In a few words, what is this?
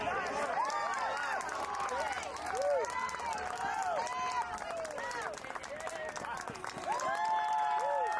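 baseball bat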